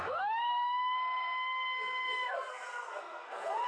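A young girl's shrill, high scream held steady for about two seconds, then a second, shorter scream near the end, close to the microphone and over a much fainter arena crowd.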